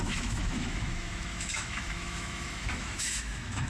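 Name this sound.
bin lorry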